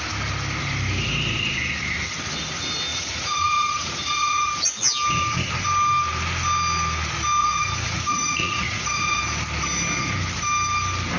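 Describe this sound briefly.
A Hino 500 diesel container tractor-trailer reversing: its reversing alarm beeps in an even, repeating pattern over the low running of the engine.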